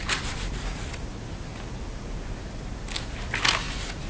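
Paper pages of a paperback book being handled and turned: crisp rustles about a third of a second in and again near the end.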